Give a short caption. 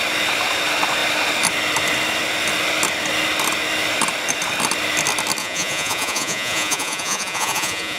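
Electric hand mixer running steadily, its beaters whipping egg whites into meringue in a glass bowl, with a motor whine and scattered clicks of the beaters against the glass.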